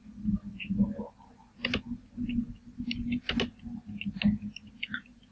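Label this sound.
keyboard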